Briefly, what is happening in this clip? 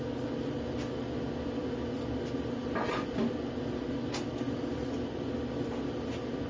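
A steady low hum under a few short knocks and clacks as kitchen items, a food processor and a bowl, are handled and set down on a gas stovetop.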